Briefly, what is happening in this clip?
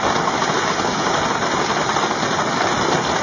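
Hailstorm: hail falling steadily in a dense, even pelting on the ground and on a parked car.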